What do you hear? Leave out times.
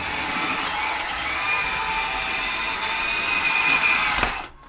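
HO scale diesel locomotive's small electric motor and geared trucks whining as it runs around the track, freshly cleaned and oiled and running fine.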